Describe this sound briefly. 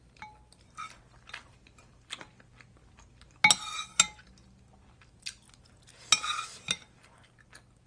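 Close-up eating sounds: chewing with a full mouth and a metal spoon clinking and scraping against a ceramic pot of kimchi stew.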